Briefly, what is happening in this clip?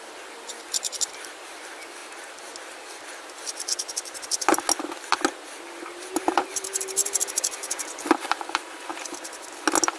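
Handling noises of a metal hand drill being taken apart: scattered sharp clicks, taps and light scraping as the gear housing is opened and its parts are moved, with quiet stretches between.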